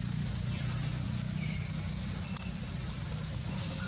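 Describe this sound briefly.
Outdoor ambience: a steady low hum and a steady high thin whine. A few sharp clicks and short chirps break in now and then.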